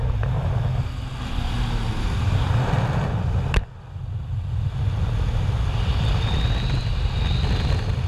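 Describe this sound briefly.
Small single-engine propeller plane's engine drones steadily, with wind rushing in through the open door.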